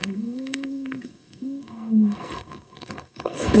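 A voice humming a low, steady note for about a second, then a shorter second hum. Near the end comes a loud, sudden rustle-and-bump of handling noise against fabric, with a brief vocal "mm".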